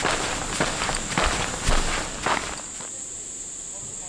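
Footsteps of a person walking in sneakers over gravelly ground, about two steps a second, stopping about three seconds in.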